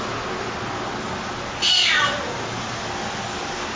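Domestic cat meowing once, a short call that falls in pitch, about two seconds in.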